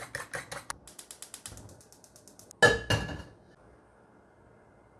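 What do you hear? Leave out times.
Eggs being beaten with a spoon in a stainless-steel bowl.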